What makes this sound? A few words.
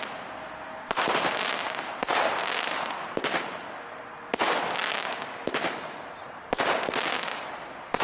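fireworks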